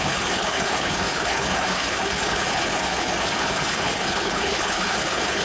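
16mm film projector running: a steady mechanical whirr with a rapid, even clatter.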